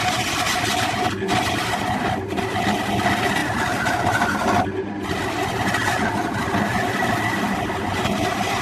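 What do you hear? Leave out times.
Wood lathe running while a turning gouge cuts into a spinning log: a steady, rough cutting noise over the lathe's hum, with a few brief breaks.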